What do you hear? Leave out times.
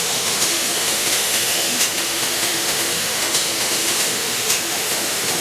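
Gravity-feed air spray gun hissing steadily as it sprays epoxy primer, over a faint low steady hum.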